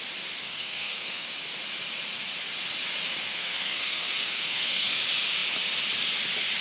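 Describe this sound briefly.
Steam locomotive No. 2 venting steam with a strong, steady hiss.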